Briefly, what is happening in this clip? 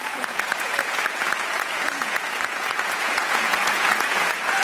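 Theatre audience applauding.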